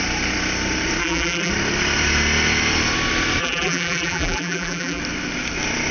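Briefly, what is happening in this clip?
Small go-kart engine running hard, its pitch climbing in several long rises and dropping back as the kart accelerates and brakes through the corners, with wind buffeting the onboard microphone.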